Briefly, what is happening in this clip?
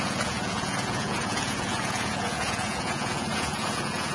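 Small single-cylinder 6.5 hp Mustang petrol engine running steadily at speed, belt-driving an empty grass chopper (mesin cacah rumput) before any grass is fed in.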